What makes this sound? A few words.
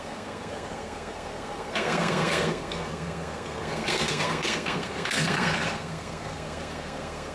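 baking tray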